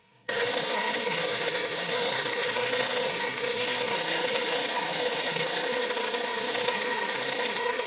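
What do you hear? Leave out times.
Penagos UCBE 500 coffee pulper-demucilager running steadily.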